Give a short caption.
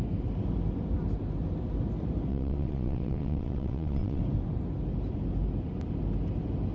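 Steady rumble of a jet airliner's engines and airflow heard inside the cabin on its low approach to land, with faint steady hums over the deep noise.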